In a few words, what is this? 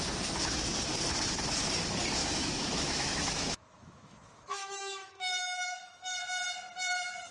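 train horn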